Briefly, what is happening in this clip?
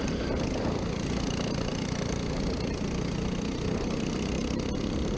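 Racing kart engine at high revs heard from onboard, with its pitch dropping and climbing again a few times as the throttle is lifted for corners and reapplied.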